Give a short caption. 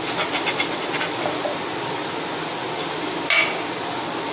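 Kitchen handling while doughnut rounds are cut from rolled dough with a box used as a cutter: a few faint knocks.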